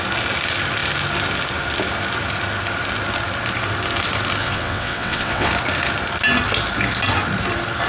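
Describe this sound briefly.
Hot oil sizzling and crackling steadily as food deep-fries in a pan, with a few light clicks.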